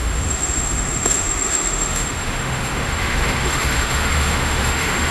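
Street ambience: a steady low traffic rumble, with a passing car's tyre hiss swelling in the second half. A faint thin high tone sounds for about two seconds near the start.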